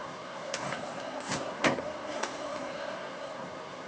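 A few short clicks and rustles of product bottles and packaging being handled while rummaging in a box, over a steady faint room hum.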